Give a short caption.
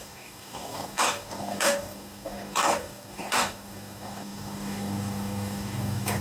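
Relays in a 5 kVA automatic voltage stabilizer clicking one after another as the input voltage is raised and the unit switches between transformer taps.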